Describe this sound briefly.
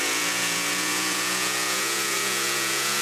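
Engine of a competition pulling vehicle running hard, its pitch climbing steadily as it pulls.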